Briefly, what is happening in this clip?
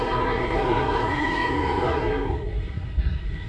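CSX freight locomotive's multi-chime air horn sounding for a grade crossing.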